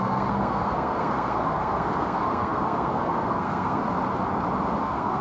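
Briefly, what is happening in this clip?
Steady outdoor background rumble like distant traffic.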